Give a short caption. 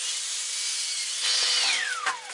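A handheld electric power tool working the surface of an old oak beam.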